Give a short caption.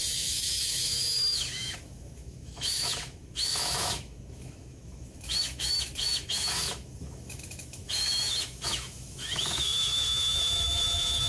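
Power drill run in a series of trigger bursts with a steady high whine, as it fastens the wooden fence frame.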